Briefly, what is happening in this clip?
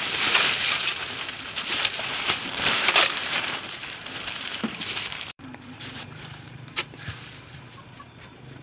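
Crushed ice being heaped and spread by hand over melon halves in an aluminium basin.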